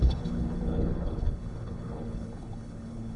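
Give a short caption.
Steady low hum of a boat motor.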